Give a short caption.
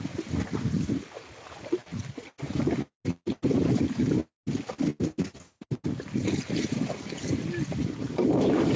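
Wind buffeting a phone's microphone: an uneven, fluttering low rumble.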